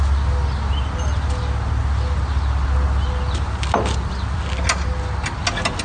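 A few short, sharp clicks and light knocks of metal being handled on a welding cart top, the strongest about three and a half seconds in, over a steady low hum; the angle grinder is not running.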